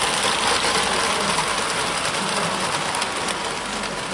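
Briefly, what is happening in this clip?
Vintage 0 gauge tinplate live-steam toy trains running past on tinplate track: a continuous clatter of wheels over the rails.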